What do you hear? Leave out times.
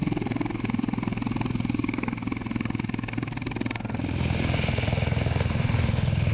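Steady engine and rotor noise from a sea-rescue helicopter hovering over the water, mixed with rescue boats' motors.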